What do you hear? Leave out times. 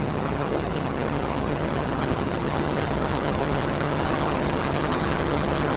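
Rushing river water over rapids, a steady wash of noise.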